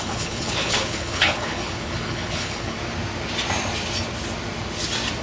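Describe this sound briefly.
Steel hand tools (a ratchet, a wrench and a bolt-type puller) clinking and clicking against the metal hub and housing of a squirrel cage blower while the puller is worked to free a frozen motor shaft. The clinks come irregularly.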